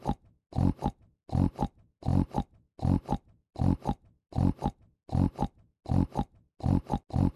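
A pig grunting over and over in an even rhythm, each grunt a quick double pulse, about three every two seconds.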